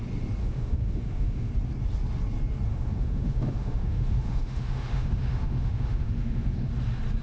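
Fighter jet's engines running at high power during the takeoff roll: a loud, steady low rumble.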